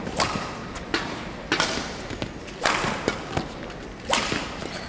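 Badminton rackets striking the shuttlecock in a rally, sharp cracks about once a second with fainter hits between, echoing in a large indoor hall.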